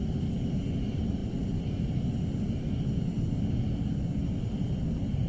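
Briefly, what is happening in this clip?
Steady low rumble with a faint, steady high whine over it, and no distinct knocks or clicks.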